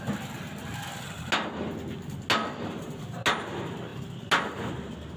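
Sledgehammer blows on a steel bar held against a farm trolley's steel drawbar, about one blow a second: a lighter first strike, then five sharp metallic strikes, each ringing briefly.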